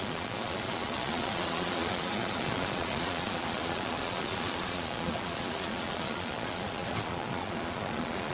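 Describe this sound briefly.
Ocean surf washing in over a rocky shoreline: a steady rush of water that swells a few times as waves break.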